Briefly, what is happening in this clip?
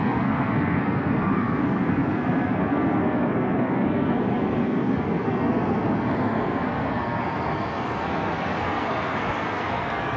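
Boeing 737 MAX jet engines (CFM LEAP-1B turbofans) running at low power as the airliner slows after landing and taxis off the runway.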